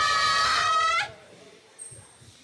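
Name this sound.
voice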